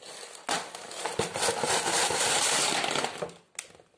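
Plastic bags of Lego bricks and paper instruction booklets tipped out onto a wooden floor: a sudden loud crash, then about three seconds of bricks clattering and bags crinkling as they slide and settle, and a few light clicks near the end.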